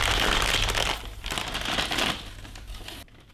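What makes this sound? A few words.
wrapping paper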